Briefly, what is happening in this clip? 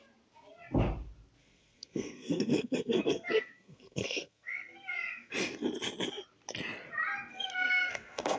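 Indistinct voices in short broken bursts.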